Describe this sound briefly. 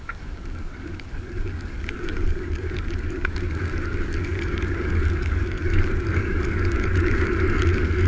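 Skis sliding and scraping over snow on a downhill run.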